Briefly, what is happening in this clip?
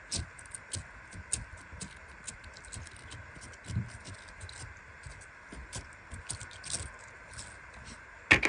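Pearlescent slime being squeezed, stretched and kneaded by hand: scattered quiet clicks, pops and squelches, a few of them louder, over a faint steady hum.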